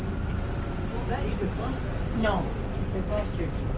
der Bernina fährt fast durch die Osteria
Poschiavo, Switzerland, 19 July 2011, 15:25